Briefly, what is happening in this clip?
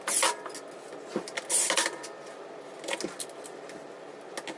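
Repeated sharp clicks and clacks of hard plastic and metal parts being handled as caster wheels are bolted onto a plastic platform cart.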